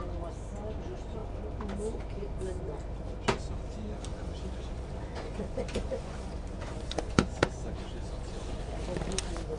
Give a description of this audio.
Taking the train from Paris to Le Havre. The neighbours are playing cards.